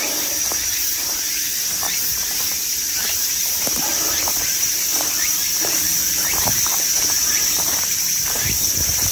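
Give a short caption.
Footsteps walking on a hiking trail, with a steady high-pitched insect drone behind them.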